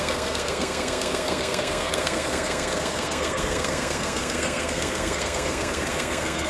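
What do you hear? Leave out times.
Tractor-powered AGRAR ex-bag silo-bag unloader running steadily, its auger conveying stored grain out of the bag and up the spout into a trailer, with the tractor engine running under load.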